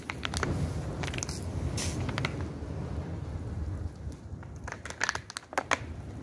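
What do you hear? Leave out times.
Fire burning in a building's doorway, crackling and popping over a steady low rumble.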